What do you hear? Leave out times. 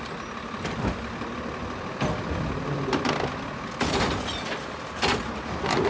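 A CCC garbage truck with an automated side-loader arm picks up recycling carts. The diesel engine runs and rises and falls in pitch as the hydraulic arm works, with repeated bangs and clatters as carts are lifted, shaken out into the hopper and set back down.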